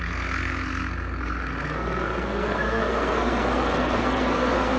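Twin Flex-a-lite electric radiator cooling fans starting up on the AC signal, their motor whine rising in pitch and growing louder over about three seconds, then holding steady. The slow spin-up comes from the controller's soft start, which sends reduced power at first to limit current draw.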